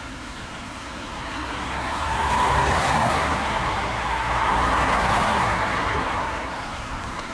Road Václavice, Provodov-Šonov, Czechia - silnice první třídy Václavice
Chůze lesem směrem k silnici a na křižovatku s pomníkem padlým vojákům 1866